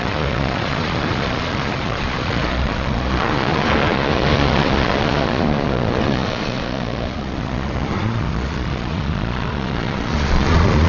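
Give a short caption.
Strong surf: waves breaking.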